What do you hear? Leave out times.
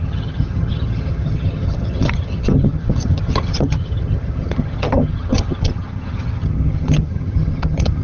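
Handling noises from a BYD Seagull's body fittings, such as the tailgate, the charge-port flap and the port's plastic cap: a string of scattered sharp clicks and knocks, some in quick pairs, over a steady low rumble.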